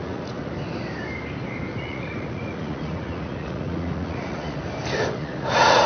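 A man breathing audibly through the nose: a short breath about five seconds in, then a stronger breath lasting under a second, over steady background noise with faint bird chirps.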